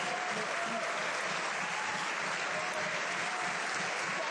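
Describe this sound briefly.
A chamber of parliament members applauding steadily after a speech, with voices calling out under the clapping.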